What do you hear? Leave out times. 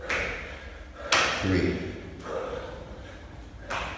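Jumping burpees on a gym floor.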